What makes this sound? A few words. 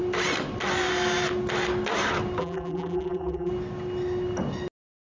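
cordless drill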